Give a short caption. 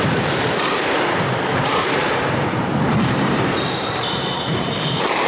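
A squash rally: the ball is struck by rackets and thuds off the walls and glass in a run of sharp hits, with footwork on the wooden floor. Voices chatter throughout in a large, echoing hall.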